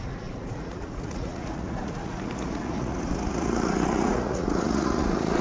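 Street traffic noise, a steady rumble of passing vehicles. It grows louder over the second half as a vehicle comes closer.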